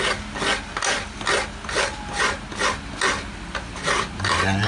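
Fresh coconut being grated by hand on a stool-mounted coconut grater: the coconut half rasps against the blade in short, even scraping strokes, about two a second.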